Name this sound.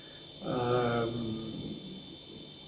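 man's voice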